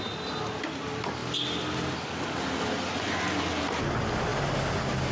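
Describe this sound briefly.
Steady street traffic noise, with a few sharp knocks of a knife striking the jackfruit and the wooden stall board as the fruit is cut.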